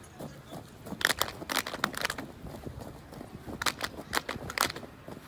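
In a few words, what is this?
hand claps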